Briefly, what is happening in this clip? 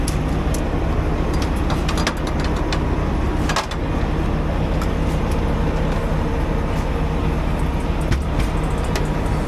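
Semi-truck diesel engine running steadily.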